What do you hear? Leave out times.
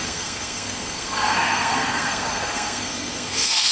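A person breathing deeply through the nose, paced with leg lifts.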